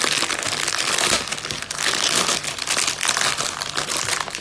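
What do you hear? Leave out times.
Clear plastic overwrap being torn open and pulled off a microwave popcorn bag, the film and bag crinkling and crackling continuously under the hands.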